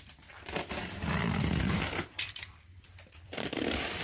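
Handling noise from a large cardboard box wrapped in plastic stretch film: irregular rustling with a few sharp knocks, busiest about a second in and again near the end.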